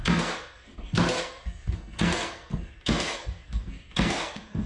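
Cordless nail gun firing nails through baseboard into the wall, a sharp shot about once a second, five times in a row.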